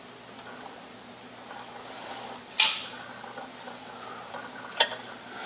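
DB Fraley Master Splinter 5.0 custom flipper knife flipped open: one sharp metallic click about two and a half seconds in as the blade snaps out and locks, after a faint rustle of handling. A smaller click follows about two seconds later.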